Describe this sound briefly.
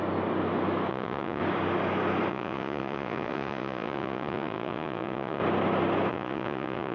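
Heavy diesel truck hauling an oversize low-loader, approaching along the highway: a steady engine drone at an even pitch with tyre and road noise, slowly growing louder.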